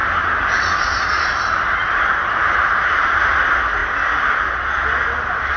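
A large flock of crows cawing together in the treetops: a dense, continuous din of overlapping calls.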